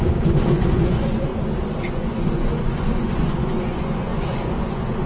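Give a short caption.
BN GTL8 articulated tram running along the track: a steady drone of the traction motors and wheels on the rails.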